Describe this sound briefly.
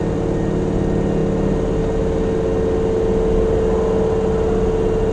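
Hankyu commuter train standing at the platform with its doors open, its onboard equipment humming steadily.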